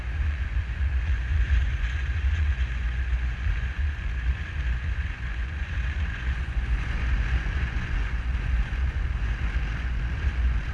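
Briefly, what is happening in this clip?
Airflow buffeting the camera microphone in paraglider flight.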